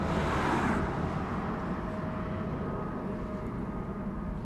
airplane flyes over Ealing, London, UK - airplane flyes over